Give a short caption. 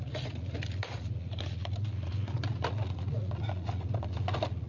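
Blister-packed die-cast toy cars being flipped through on store display pegs: their plastic bubbles and card backs clack and crinkle in quick irregular clicks. A steady low hum runs underneath.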